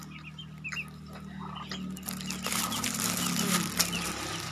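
Scattered short, high bird peeps from small birds over a steady low hum, with a patch of hiss and light clicks in the second half; everything cuts off abruptly at the end.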